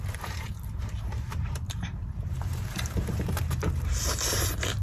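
Handling sounds of eating with a plastic fork: scattered light clicks and scrapes of the fork on the food container, a brief rustle about four seconds in and a few sharper clicks near the end, over a steady low hum in the car's cabin.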